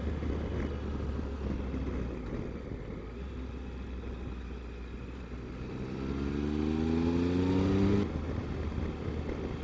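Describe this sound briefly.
Triumph Explorer motorcycle's three-cylinder engine running under way, heard through steady wind rush.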